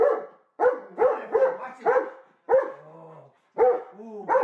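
German Shepherd barking repeatedly in quick runs of several barks, with short pauses between the runs.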